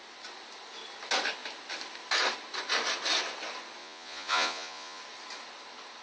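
Sharp metal clicks and short scrapes from a steel PC case as the PCIe slot-cover knockouts are worked loose, a few irregular strokes with the loudest click about four and a half seconds in.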